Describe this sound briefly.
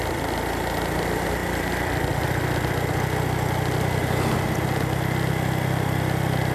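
Engine of a road vehicle running steadily while travelling along a road.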